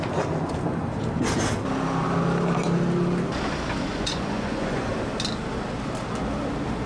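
Metal tongs and utensils clinking against steel trays, a handful of sharp separate clinks about a second apart. A low hum runs underneath through the middle.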